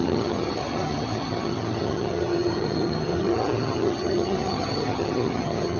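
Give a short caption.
Airway Sanitizor Mark V canister vacuum running with its power nozzle being worked over carpet: a steady motor drone with a thin high whine, its pitch dipping and recovering slightly now and then.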